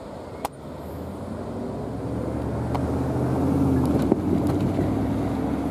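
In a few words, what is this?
freight train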